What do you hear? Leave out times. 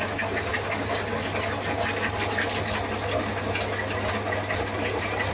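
Sterke Arm metal shaper running, its ram stroking back and forth as the tool cuts steel angle iron, over a steady motor hum with a fine ticking of the cut. It runs at a faster stroke speed with a newly swapped tool.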